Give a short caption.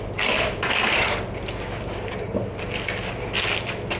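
Flat metal spatula spreading buttercream over thin, crisp Napoleon cake layers and scooping more cream from a bowl: irregular scraping and crackling strokes with occasional clicks of metal against the bowl.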